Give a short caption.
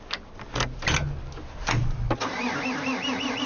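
Several clunks and knocks.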